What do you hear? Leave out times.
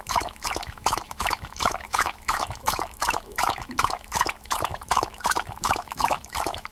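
A dog lapping water from a bowl.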